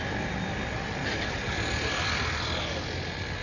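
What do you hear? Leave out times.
Street traffic with motorcycles going past and a few short vehicle horn toots, over indistinct voices.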